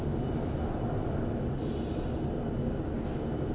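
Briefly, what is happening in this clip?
San Diego Trolley light-rail car running, heard from inside: a steady low rumble from the car on the rails.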